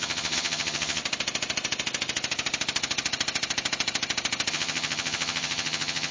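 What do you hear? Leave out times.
Pneumatic cab lift pump on a Peterbilt cab-over truck switching on abruptly and running steadily, driving the hydraulic cylinders that raise the cab.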